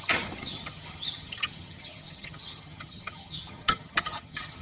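Metal ladle clinking and scraping against an aluminium soup pot as stew is ladled out: scattered light clicks and knocks, the sharpest a little before and after four seconds in.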